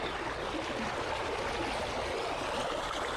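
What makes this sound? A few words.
stream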